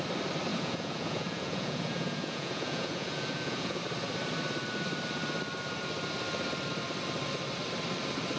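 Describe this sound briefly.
Helicopter engine and rotor running loud and steady, heard from inside the cabin as it comes down to land on the ground.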